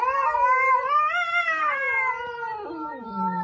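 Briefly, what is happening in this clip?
A ginger-and-white cat caterwauling at another cat in long, wavering yowls that rise and fall in pitch, with a few short breaks between them. This is the threat yowl of a cat standoff.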